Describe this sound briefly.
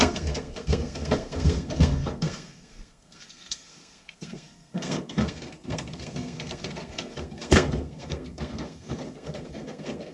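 Handling noise from work on furnace wiring and small parts: rustling, clicks and light knocks in scattered clusters with short quiet gaps.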